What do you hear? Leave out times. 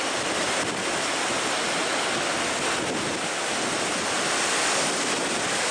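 North Sea waves breaking and surging over groynes and against a sea wall: a steady, unbroken wash of surf, with wind buffeting the microphone.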